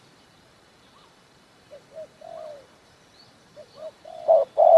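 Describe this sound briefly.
Spotted dove cooing.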